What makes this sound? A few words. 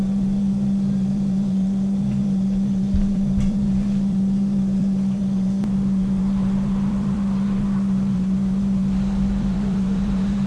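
hum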